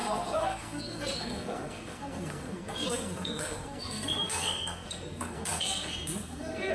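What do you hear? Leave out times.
Table tennis rally: the ball clicking sharply off the bats and the table in quick strikes, with voices in the background.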